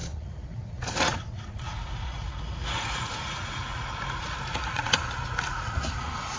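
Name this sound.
RC crawler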